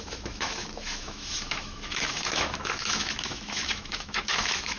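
A large paper poster being folded up by hand: irregular rustling and crackling of the sheet, with many small sharp crinkles.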